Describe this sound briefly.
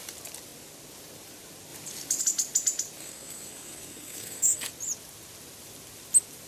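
Small songbirds giving short, high-pitched calls, scattered irregularly, with a few brief rustles between them.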